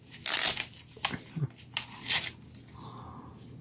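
Velcro fastener on a fabric wrist strap being pulled apart and handled: one short rip about half a second in, then a few softer rustles and rips.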